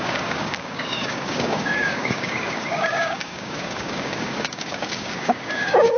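Hens clucking while they peck and scratch through a compost pile of dry leaves and grain: short high calls here and there over a patter of small clicks and rustling, then a longer, lower call near the end.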